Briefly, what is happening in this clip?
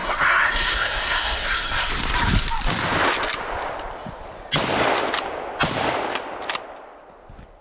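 Hunting dogs baying on the trail of a wild boar.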